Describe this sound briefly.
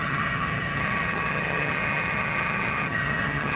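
Electric key-copying machine running, its vertical end-mill cutter milling a metal key blank while a tracer follows the original key.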